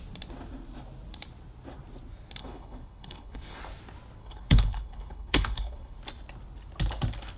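Typing on a computer keyboard: irregular key clicks, with a few louder knocks about four and a half, five and a half and six and a half seconds in.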